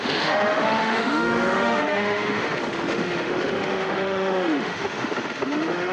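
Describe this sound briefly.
A herd of stampeding cattle bawling and mooing over one another in many overlapping long calls, over a steady clatter of trampling hooves.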